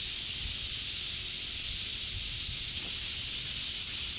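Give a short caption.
A dense, steady chorus of chirping from a huge flock of sparrows gathered in acacia trees at their evening roost.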